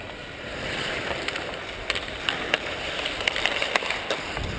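Ice-hockey skates scraping and gliding on rink ice, with a run of short sharp clacks of sticks on puck and ice from about one and a half seconds in.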